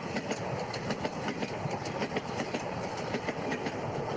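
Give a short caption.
Blue ICF passenger coaches of an Indian Railways express rushing past close by: a steady loud rush with rapid clatter of the wheels over the rail joints.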